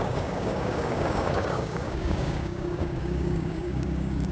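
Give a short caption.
Motorcycle riding along at road speed.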